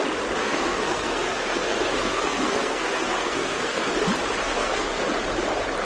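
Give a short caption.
Small, shallow stream running over a stony bed: a steady rush of flowing water.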